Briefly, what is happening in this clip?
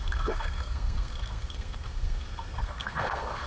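Water splashing several times as a hooked asp thrashes at the surface close to the bank.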